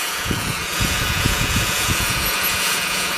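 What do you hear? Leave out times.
Hand-held propane torch burning with a steady hiss as it heats a copper pipe fitting for soldering.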